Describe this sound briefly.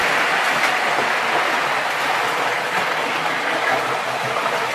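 Gauge 0 / 0m model trains running on metal track: a steady rolling rumble.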